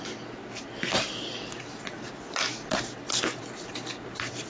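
Topps Stadium Club Chrome trading cards being flipped through by hand, each card slid off the stack onto the next: about six short, sharp card clicks spread unevenly over a few seconds.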